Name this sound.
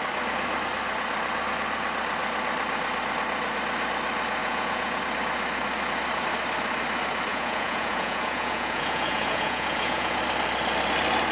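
diesel locomotive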